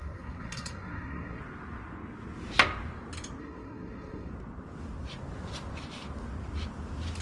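Hand-tool work on an engine in a workshop: one sharp knock with a short ring about two and a half seconds in, and a few faint clicks, over a low steady rumble.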